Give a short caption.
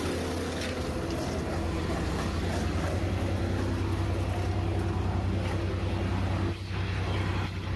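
Brush chipper engine running at a steady speed.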